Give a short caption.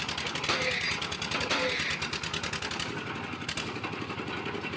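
Engine driving a cable winch on a drilling derrick, running with rapid, even firing.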